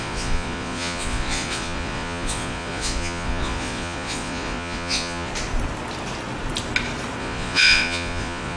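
Eating sounds: soft chewing and small mouth and utensil clicks. About seven and a half seconds in, a fork strikes a plate with a sharp clink that rings briefly.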